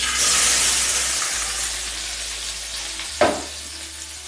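Chopped green tomatoes sizzling in hot oil in a kadai, the sizzle starting suddenly as the pieces drop in, loudest at first and then easing. A single sharp knock about three and a half seconds in.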